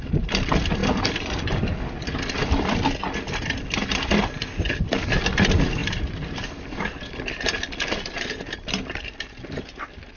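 Hardtail mountain bike rattling and clattering on a rough dirt trail descent: dense rapid clicks and knocks from the bike over a low rumble of tyres on the ground.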